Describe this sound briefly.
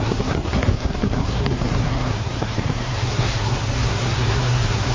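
Hexacopter drone's rotors and motors humming steadily, with wind noise on the onboard microphone.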